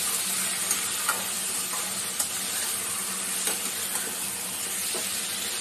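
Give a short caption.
Onions frying in oil in a metal kadhai, sizzling steadily while a spatula stirs them with scattered scrapes and taps on the pan.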